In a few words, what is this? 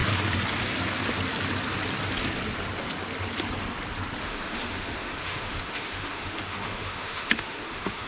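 running water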